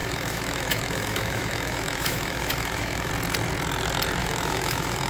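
Small geared demonstration machine running: an electric motor driving a gearbox, shafts, bevel gears, a roller chain and a timing belt, a steady low hum with light clicks repeating every half second or so.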